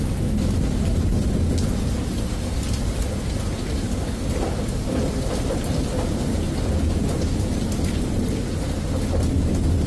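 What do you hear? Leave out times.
Thunderstorm: steady rain with rolling thunder.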